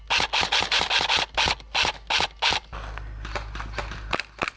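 Airsoft pistol firing a rapid string of about a dozen shots, roughly five a second, followed by a few more single shots near the end.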